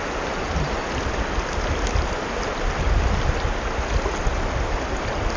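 Fast river water rushing steadily around a wading angler in the Neversink River, with a low rumble that comes and goes beneath it.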